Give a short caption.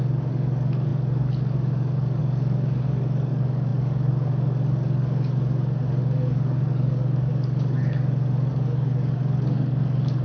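A steady low hum, with a few faint small clicks as a piece of fried fish is picked at and eaten by hand.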